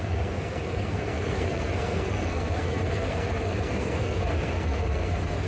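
A steady low mechanical hum over a constant hiss, unchanging throughout.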